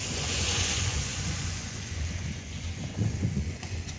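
Low rumble of a car rolling slowly, heard from inside the cabin, with a rushing hiss that swells in the first second or so and then fades.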